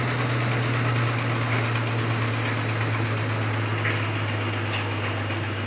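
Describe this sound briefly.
Top-loading washing machine running: a steady mechanical hum with scattered light clicks.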